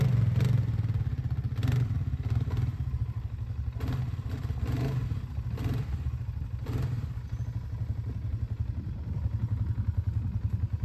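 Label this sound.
ATV engine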